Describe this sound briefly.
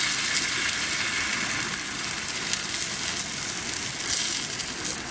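An egg sizzling loudly as it fries in oil in a hot guitar-shaped skillet.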